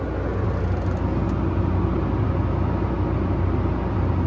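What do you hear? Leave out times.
Steady low engine rumble of harvest machinery, heard from inside a tractor cab.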